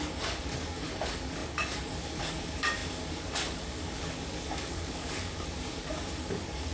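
Ground beef sizzling in a metal pan on the stove while a spatula stirs it and breaks it up, scraping and tapping against the pan at irregular intervals. Most of the scrapes and taps fall in the first half, the sharpest about two and a half seconds in.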